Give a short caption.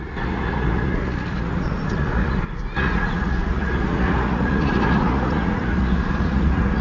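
Crows cawing over a steady low outdoor rumble.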